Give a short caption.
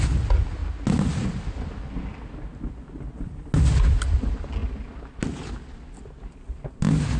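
Aerial firework shells bursting one after another: about a dozen sharp bangs at irregular intervals, each trailed by a low rumble.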